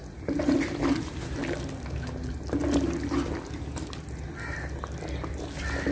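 Wooden spatula stirring chicken pieces through thick curry gravy in a clay cooking pot, a wet slosh with each of several strokes.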